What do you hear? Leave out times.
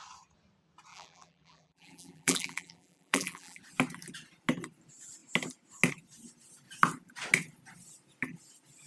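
Pieces of bitter melon dropped one after another into a stainless-steel pot with a little water, about ten irregular knocks with a short metallic ring. Soft scraping comes first.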